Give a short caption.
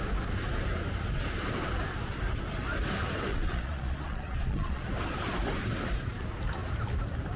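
Small surf waves washing up on a sandy beach, with wind buffeting the microphone.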